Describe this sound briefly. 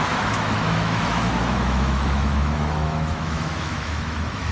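Street traffic: a string of cars passing one after another on a multi-lane avenue, the tyre noise swelling and fading with each pass over a low engine rumble.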